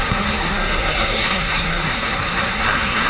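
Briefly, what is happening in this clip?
Ski-Doo snowmobile running at speed across snow-covered ice, engine and track noise together.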